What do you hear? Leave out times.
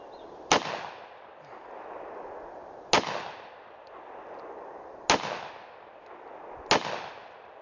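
A .40-calibre semi-automatic pistol fired in slow, aimed shots.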